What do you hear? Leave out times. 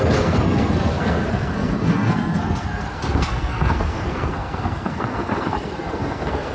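Ganz KCSV-7 articulated tram running on the rails: a steady rumble of wheels on track.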